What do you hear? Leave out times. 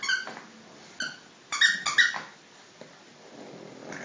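French Bulldog puppy playing with her toys.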